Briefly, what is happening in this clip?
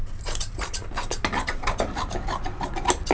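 Scissors snipping through upholstery fabric, a quick run of cuts with the blades clicking, as excess cover fabric is trimmed away from a seat frame.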